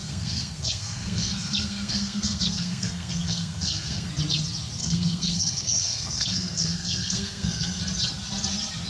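Small birds chirping busily in the background: short, high, downward chirps several times a second, with one brief held whistle about halfway through, over a steady low rumble.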